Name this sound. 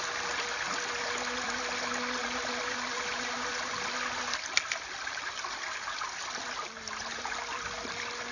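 bee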